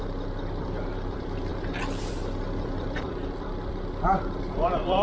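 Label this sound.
concrete screeding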